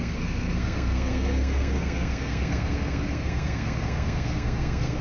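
Steady engine and road rumble of a moving vehicle, heard from inside.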